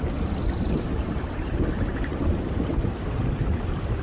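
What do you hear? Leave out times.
Steady heavy rain with low thunder rumbling underneath, swelling and easing.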